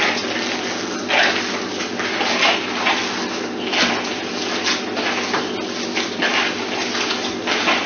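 Hands kneading raw ground beef mixed with egg and breadcrumbs in a plastic bowl: soft, wet squishing about once a second, over a steady low hum.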